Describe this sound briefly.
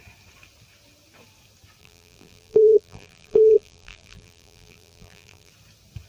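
A telephone beep tone.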